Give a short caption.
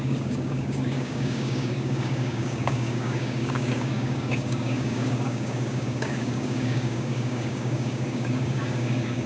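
Steady low hum of convenience-store equipment, with occasional faint clicks and clatters.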